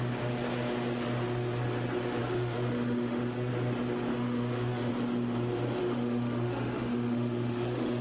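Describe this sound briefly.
Riding lawn mower engine running at a steady speed while mowing grass with freshly fitted blades.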